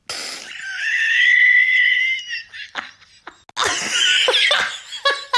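A man's laughter: after a moment of silence, a high-pitched squealing laugh held for about two seconds, then a loud burst and rapid rhythmic bursts of laughter, about three a second, near the end.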